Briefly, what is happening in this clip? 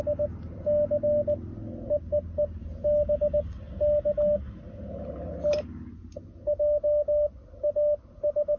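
Morse code (CW) received on the 28 MHz band through the Icom IC-705 transceiver's speaker: a single tone near 600 Hz keyed in dots and dashes, with bursts of band noise at the same pitch between characters.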